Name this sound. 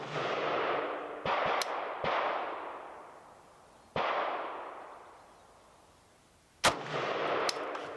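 rifle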